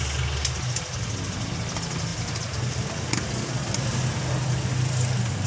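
Steady hum of an idling engine and street traffic, with a few light ticks.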